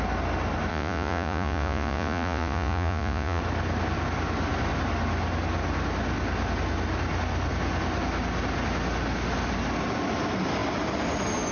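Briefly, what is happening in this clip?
V/Line N class diesel locomotive moving off.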